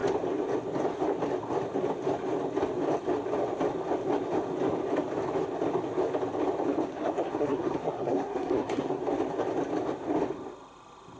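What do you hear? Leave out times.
LG 6 Motion direct-drive front-loading washing machine turning its drum through a rinse, tumbling wet laundry in the rinse water with a dense, busy whir.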